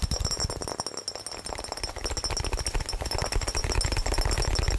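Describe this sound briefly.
Layered fingertip tapping and handling on a bottle: overlapping tracks of rapid clicks and taps.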